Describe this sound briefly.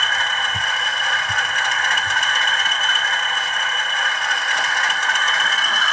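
Class 20 diesel engine sound played by a Zimo sound decoder through a model locomotive's small speaker: a steady rattling engine run, thin in the bass.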